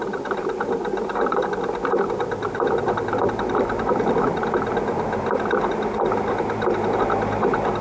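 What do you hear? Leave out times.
Irregular rattles and knocks from a vehicle rolling slowly over a cobblestone lane, with a steady running noise underneath.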